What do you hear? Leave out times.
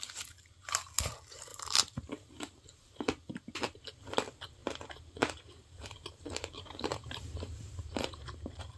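Close-miked chewing of a bite of spicy stir-fried pork cartilage wrapped in a perilla leaf with rice.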